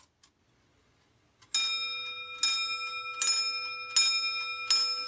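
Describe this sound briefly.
Antique clock movement striking on its dome bell.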